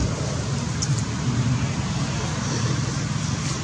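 Steady low background rumble, continuous and even, with no distinct events.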